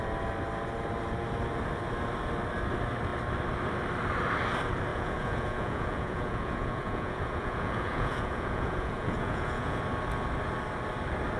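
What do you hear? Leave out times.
Motor vehicle driving along a city street: steady road and wind noise with an engine hum whose pitch drifts slowly as speed changes.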